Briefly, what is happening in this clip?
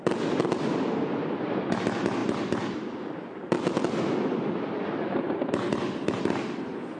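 A multi-shot multicolour fireworks cake firing shell after shell.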